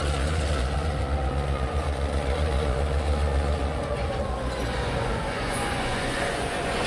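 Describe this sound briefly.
An EMD GP9 diesel locomotive, with its two-stroke V16 engine, runs under load as it passes pulling a freight train.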